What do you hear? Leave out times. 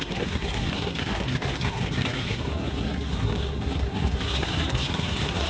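Radial engines of a North American B-25 Mitchell bomber running on the ground while its engines are being started.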